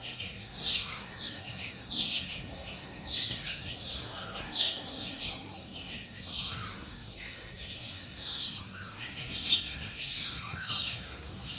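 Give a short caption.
Many small birds chirping busily, short quick chirps overlapping one after another without a break.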